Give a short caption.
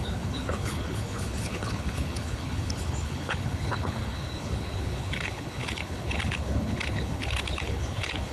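Knife blade paring small cuts into a block of dry trembling aspen.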